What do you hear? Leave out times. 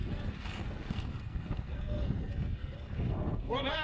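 Wind buffeting the microphone of a camera on a kayak on open water.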